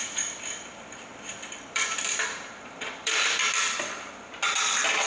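Metal clinks, scrapes and rattles as the chicken plucker's steel legs and wheel brackets are unscrewed and handled, in a few short bursts with small clicks between.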